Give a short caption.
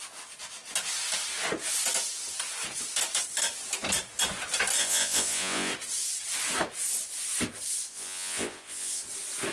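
Paper-hanging brush swept repeatedly over Wallrock thermal liner, bristles rubbing on the paper as it is smoothed onto the wall.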